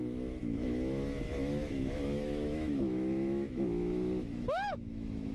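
Supermoto motorcycle engine revving up and falling back in repeated surges, about five in quick succession, then holding at a steadier, lower pitch. A brief high chirp comes about four and a half seconds in.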